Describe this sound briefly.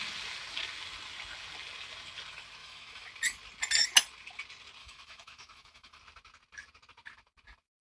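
An adjustable wrench being handled and its jaw worked.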